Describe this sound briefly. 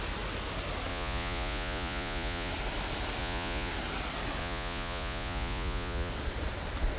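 Steady rushing of a swollen, fast-flowing river in flood, an even hiss without breaks.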